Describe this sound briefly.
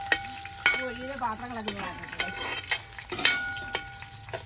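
Perforated metal ladle scraping and clinking against a large metal pot while dried red chillies and whole spices sizzle as they fry in oil. The ladle's knocks come irregularly, about a dozen of them, each ringing briefly.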